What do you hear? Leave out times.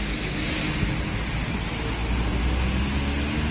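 Road traffic in heavy rain: vehicle engines running past and tyres swishing through standing water, over a steady hiss of rain and wet road.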